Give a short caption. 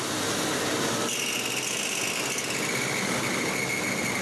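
Ford 5.4 V8 engine held at about 3,000 rpm, with a high-pitched squeal that wavers up and down in pitch over the engine noise and is called a really annoying sound. The engine is revving against a plugged exhaust, with back pressure of about 6 to 9 psi at the DPFE port, and it has a misfire on cylinder 8.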